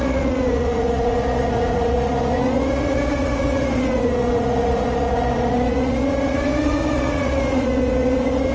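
Electric motor and propeller of a Reptile S800 flying wing running in flight, a steady whine whose pitch rises and falls gently every few seconds as the autopilot adjusts the throttle. A low wind rumble lies underneath.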